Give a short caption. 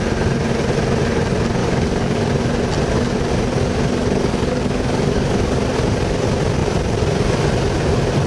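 Car engine and road noise heard from inside the cabin while driving at speed.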